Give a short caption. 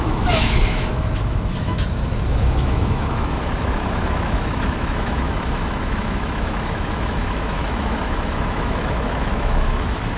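Loaded logging trucks driving past close by, their diesel engines and tyres making a steady heavy noise. A few short sharp hisses of air brakes stand out.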